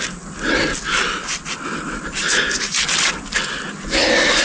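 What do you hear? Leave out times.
A rock climber breathing hard while jamming a crack.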